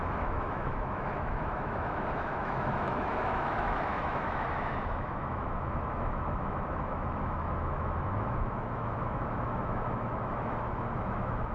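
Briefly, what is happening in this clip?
Steady tyre and road noise of a car cruising on a highway, with a low engine hum underneath.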